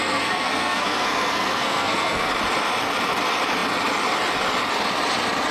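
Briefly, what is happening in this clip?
Cylinder-mounted gas torch burning with a steady hiss as its blue flame heats the seam of a sheet-metal fuel tank for soft soldering.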